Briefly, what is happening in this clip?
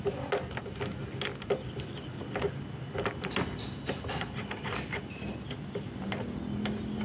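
MIG welding torch's euro connector being pushed into the wire feeder's brass socket and its plastic locking nut screwed on by hand: scattered light plastic-and-metal clicks and knocks.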